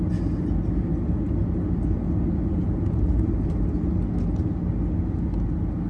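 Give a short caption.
Steady low rumble inside the cabin of a Boeing 737-800 taxiing: its CFM56 engines at low power and the wheels rolling on the taxiway, with a steady hum under it.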